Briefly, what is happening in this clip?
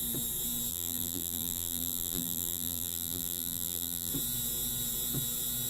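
Stepper motor driving a 3D-printed PLA nut along its screw, moving a carriage loaded with 2 kg on PLA bushings over steel rods during an endurance stress test.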